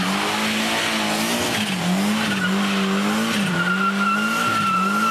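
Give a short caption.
Turbocharged 2-litre 16-valve VW Golf Mk1 doing a burnout. The engine is held high and revved up and down in a quick wavering rhythm, with the spinning front tyres squealing.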